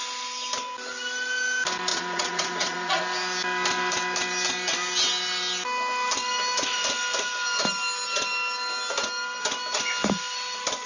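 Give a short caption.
Nail gun firing shot after shot into pine boards, a sharp snap each time, irregularly spaced and sometimes in quick runs. A steady hum runs underneath.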